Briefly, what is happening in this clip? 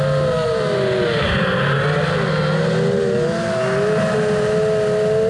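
An FPV racing quadcopter's motors and propellers whine steadily, as heard from the camera on board. The pitch wavers up and down with the throttle.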